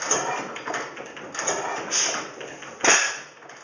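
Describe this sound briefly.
An 1890s 6 HP Springfield overhead-cam stationary gas engine running, its valve gear and linkages clicking and clattering in repeating groups.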